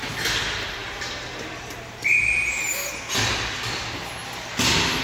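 A hockey referee's whistle gives one short, steady blast about two and a half seconds in, in the echo of an ice arena over a low steady hum. Two sharp knocks follow; the second, near the end, is the loudest.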